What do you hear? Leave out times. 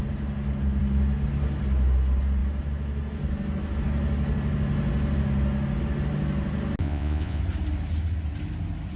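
Old Dodge 4x4 truck engines working on a rock trail.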